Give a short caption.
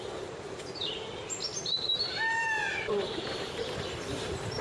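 Birds chirping and calling outdoors: many short chirps and whistled glides.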